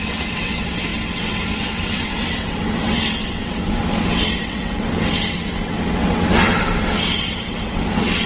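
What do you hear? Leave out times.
Toy stuffing machine running with a steady motor hum while its nozzle blows fibre filling into a plush toy in rapid, repeated hissing bursts of air.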